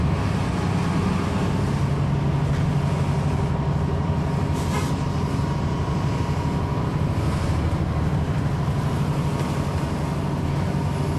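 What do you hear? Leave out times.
Cabin sound of a 2011 NABI 40-SFW transit bus with a Cummins ISL9 diesel.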